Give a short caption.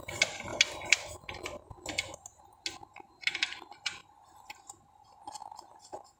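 Scattered light clicks and taps of hands handling metal parts at a car's gearbox, irregular and short, over a faint steady hum.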